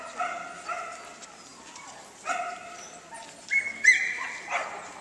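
A dog barking and yelping in a string of short, high-pitched calls, some in quick succession and some spaced apart.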